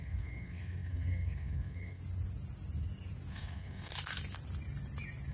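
Steady high drone of insects with faint repeated chirps, and two brief clicks about four seconds in.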